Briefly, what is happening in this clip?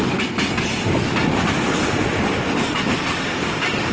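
Pakistan Railways diesel locomotive passing close by.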